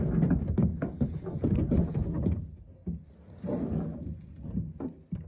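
A whitetail buck's carcass being hauled and slid across a plastic pickup bed liner, with scraping, thumps and boot steps on the bed. The handling is heaviest for the first two and a half seconds, then a few lighter knocks and scuffs.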